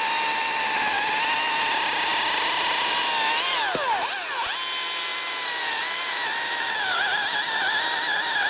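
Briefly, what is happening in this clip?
Husqvarna T535iXP battery chainsaw cutting through a log, its electric motor and chain making a steady high whine over the hiss of the chain in the wood.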